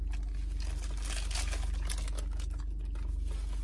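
Crackling rustle of a paper burger wrapper being handled for about two seconds, over a steady low hum of a car engine idling.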